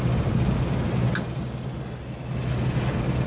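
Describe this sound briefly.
Metal hose-clamping pliers clicking as they are handled and clamped onto coolant hoses: a few sharp clicks.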